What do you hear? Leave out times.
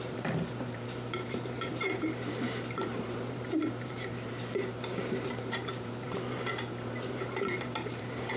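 Whole cucumbers being packed upright into a glass jar by hand.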